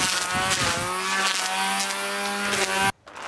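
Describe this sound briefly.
Corded electric string trimmer running as it cuts long grass, its motor whine wavering in pitch as the line bites into the grass and frees up again.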